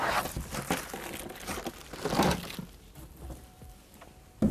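A plastic-wrapped plastic bucket being lifted out of a cardboard box and set on a table: the plastic wrap and cardboard rustle, with a few thuds. The loudest thud comes about two seconds in, and a sharper one comes near the end.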